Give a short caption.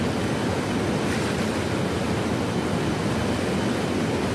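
Swollen river rushing steadily: a continuous, even wash of fast water.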